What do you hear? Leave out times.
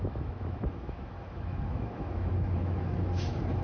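Commuter train moving over the terminal trackwork.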